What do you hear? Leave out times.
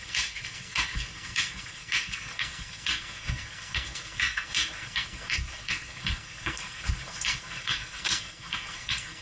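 Kitchen knife dicing a scotch bonnet pepper on a wooden cutting board.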